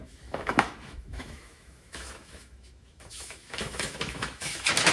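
Scattered light knocks and clicks of parts being handled during assembly, with a denser run of knocking and rustling about four to five seconds in.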